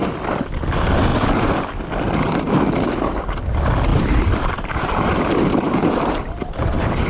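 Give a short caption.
Skis carving down a snowy piste.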